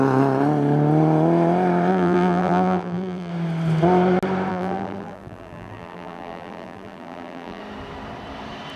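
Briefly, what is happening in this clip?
A Mitsubishi Lancer Evolution rally car's turbocharged four-cylinder engine is driven hard, the revs climbing and dropping at each gear change as it comes past.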